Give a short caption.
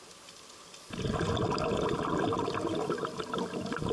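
A scuba diver breathing through a regulator underwater.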